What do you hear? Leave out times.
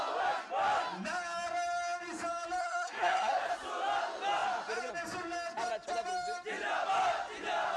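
A crowd of men chanting zikr together in loud shouts, with several long held notes between shorter rising and falling calls.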